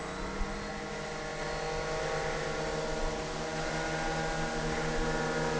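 Small radio-control model engine running steadily, a high-pitched drone that holds nearly the same pitch throughout.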